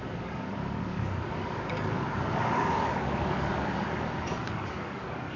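A road vehicle passing by: its tyre and engine noise swells to a peak about halfway through, then fades away.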